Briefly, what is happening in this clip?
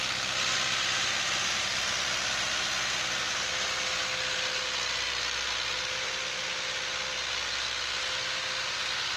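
Fiat 640 tractor's diesel engine running steadily as it pulls a cultivator through the soil.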